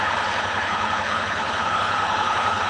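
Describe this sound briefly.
Direct Rail Services Class 66 diesel-electric freight locomotive approaching at speed, its two-stroke diesel engine and the rumble of the train steadily growing louder.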